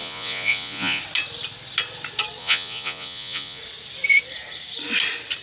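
Metal clinks and ticks of a 10 mm L-shaped wrench working the exhaust header nuts on a Honda Bros 125 engine: about a dozen sharp, irregular taps, a few ringing briefly. The nuts are being tightened to crush the exhaust gasket and stop an exhaust leak.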